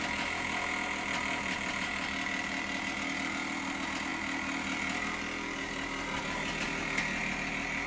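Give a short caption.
1975 Harley-Davidson SX250's two-stroke single-cylinder engine running steadily.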